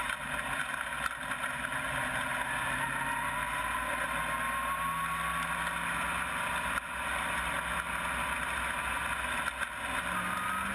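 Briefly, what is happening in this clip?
Dirt modified race car's V8 engine heard through an in-car camera, running steadily loud with its pitch rising and falling as the throttle is worked.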